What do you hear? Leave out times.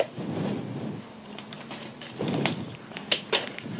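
Irregular plastic clicks and light knocks of hands handling a portable Bluetooth speaker and plugging a charging cable into its top control panel.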